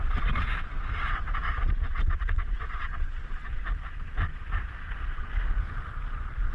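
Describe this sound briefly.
Wind rushing and buffeting over a helmet-mounted GoPro Hero 3 as a mountain bike descends a rough dirt trail, with the bike rattling and knocking over bumps. There are scattered sharp knocks.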